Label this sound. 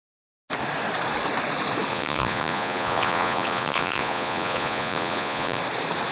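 stream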